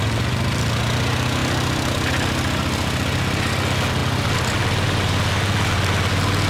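ATV (quad) engine running steadily, its note dropping a little about four and a half seconds in.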